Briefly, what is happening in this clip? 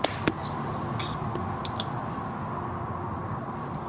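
Automatic car wash tunnel heard from inside the car: a steady rush of water spray and machinery.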